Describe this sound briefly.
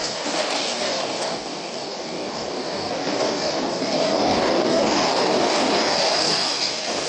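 Ocean surf breaking on a sandy beach.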